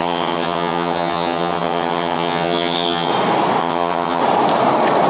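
Scattered short, high bird chirps over a steady low background rumble that grows a little louder near the end.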